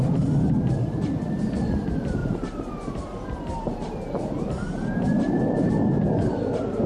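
A wailing siren, its pitch rising and falling slowly in two cycles of about four seconds each.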